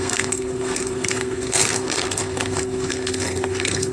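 Crinkling and rustling of small plastic packaging being handled, with one sharp click a little under two seconds in, over a steady low hum.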